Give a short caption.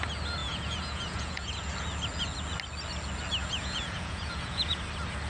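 A mixed flock of flamingos and black-winged stilts calling all at once: a constant chatter of many short, high calls overlapping.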